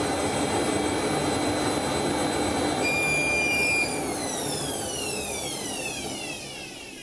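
A machine running with a steady high whine over a rumble, then from about three seconds in its pitch falls and it winds down, fading.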